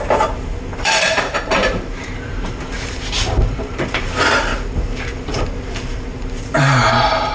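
Clatter and knocks of items on a kitchen counter: a sharp clatter about half a second in, then several softer knocks and rubs, and a louder scraping rustle near the end.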